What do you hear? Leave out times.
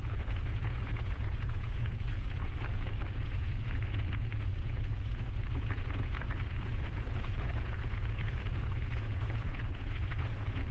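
Mountain bike tyres crackling over the trail under a steady rush of wind on the GoPro's microphone.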